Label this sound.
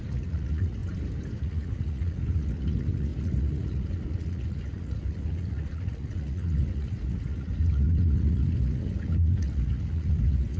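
thunderstorm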